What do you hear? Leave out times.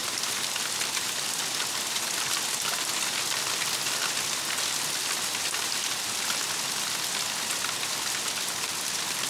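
Rain falling steadily on garden leaves and the ground, with many close drops striking.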